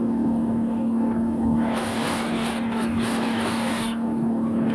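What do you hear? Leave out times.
Can-Am XMR 1000 ATV's V-twin engine running at a steady cruise on a gravel road, with the crunch of tyres on gravel and rushing wind on the microphone.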